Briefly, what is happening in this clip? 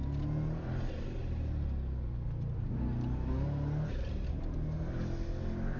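Volkswagen Beetle race car's engine heard from inside the cabin under hard driving, its pitch repeatedly rising as it revs up and dropping sharply at each gear change or lift.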